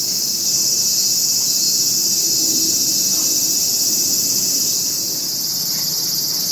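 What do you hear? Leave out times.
Cicadas calling in the trees: a dense, steady, high-pitched sizzling chorus that does not let up.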